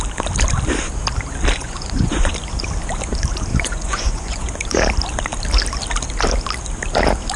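Water sloshing and splashing close up around a dog swimming and paddling, heard from a camera mounted on its back, over a steady low rumble. There are irregular splashes, with louder ones about four and a half seconds in and again near the end.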